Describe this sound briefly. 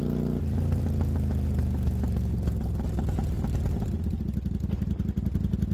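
1995 Kawasaki Vulcan 750's V-twin engine winding down as the bike slows.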